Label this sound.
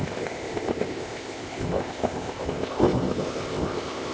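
ocean waves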